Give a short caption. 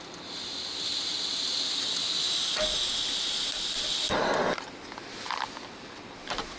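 Metal clicks and clinks as a Soto WindMaster camp stove is handled on its gas canister.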